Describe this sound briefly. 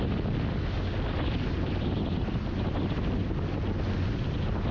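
Steady wind buffeting the microphone aboard a fast-moving motorboat, over the constant low drone of its engine and the rush of water from the wake.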